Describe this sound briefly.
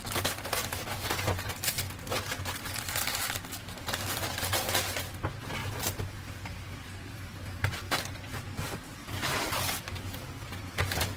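Plastic bags and grocery wrapping crinkling and rustling in irregular bursts as groceries are handled and lifted out of a tote bag, over a steady low hum.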